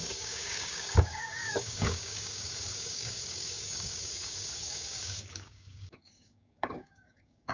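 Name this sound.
mortar and pestle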